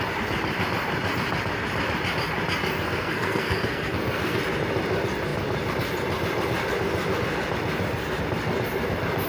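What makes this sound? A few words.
freight train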